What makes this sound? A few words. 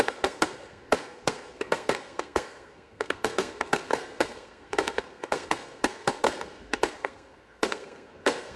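fireworks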